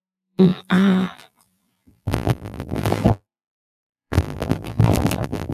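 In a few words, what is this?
headset microphone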